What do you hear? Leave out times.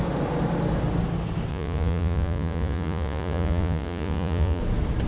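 Truck running at low speed, heard from inside the cab: a steady engine hum with road and cab noise.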